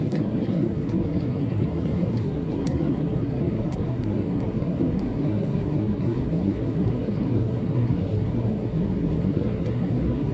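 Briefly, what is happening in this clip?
Jet airliner cabin noise during the descent: the engines and rushing air make a steady, loud, low rumble heard from inside the cabin, with a faint steady hum above it.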